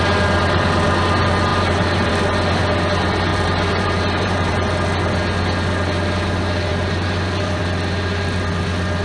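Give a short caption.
Kubota L4701 tractor's diesel engine running steadily with a low drone while driving a rotary brush-hog cutter through grass, slowly fading as the tractor pulls away.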